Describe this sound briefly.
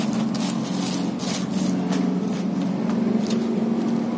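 Small cardboard boxes being handled and stacked into a pile: irregular light taps, slides and scrapes of cardboard on cardboard, over a steady low hum.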